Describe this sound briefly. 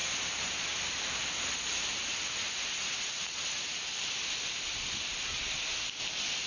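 Binangkaan Falls pouring into its plunge pool: a loud, steady rush of falling water.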